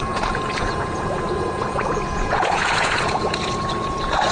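Muddy pond water sloshing and splashing as a person wades and gropes for fish with his hands, most strongly from about halfway in to about two-thirds through, over a steady high whine. There is a sharp click near the end.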